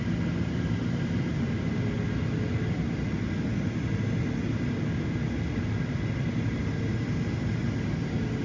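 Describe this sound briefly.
Aeroplane cabin noise in flight: a steady, loud low rumble of engines and rushing air, with a few faint steady tones above it.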